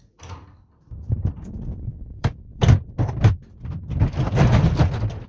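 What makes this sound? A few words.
power drill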